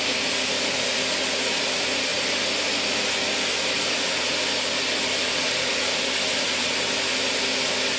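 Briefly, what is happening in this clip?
Stanley benchtop table saw running at full speed.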